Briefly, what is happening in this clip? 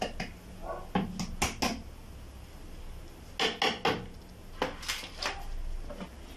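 A plastic spatula clicking and scraping against a terracotta dish of crumbled hard-boiled egg: short knocks in small uneven clusters.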